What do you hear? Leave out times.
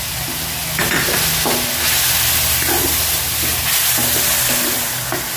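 Catfish pieces in curry paste frying with a steady sizzle in a stainless steel wok, stirred with a wooden spatula in repeated scraping strokes.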